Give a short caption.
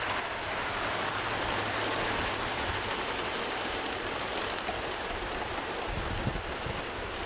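Aster Gauge One live-steam 'Battle of Britain' class model locomotive running with a 17-coach train: a steady rushing, rattling running noise that swells and eases as the train moves past.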